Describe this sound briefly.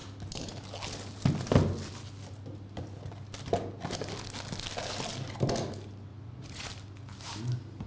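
Foil-wrapped Contenders basketball card packs crinkling as they are pulled out of a cardboard hobby box and stacked, with a few irregular thunks of packs and the box being set down on the table.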